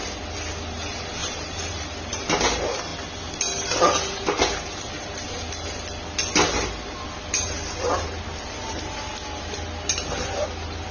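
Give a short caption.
Spice masala and freshly added whisked yogurt sizzling in a metal kadai while a flat metal spatula stirs it, scraping and clinking against the pan.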